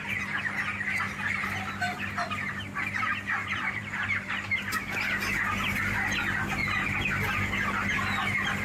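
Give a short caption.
A large flock of broiler chickens calling continuously, a dense chatter of many overlapping calls.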